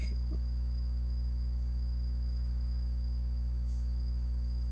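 A steady low hum with a constant high-pitched tone above it, unchanging throughout; a few faint soft sounds in the first half second.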